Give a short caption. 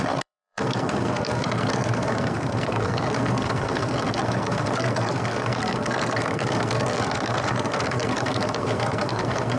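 Steady rain falling, with many small drop hits on hard surfaces close to the microphone.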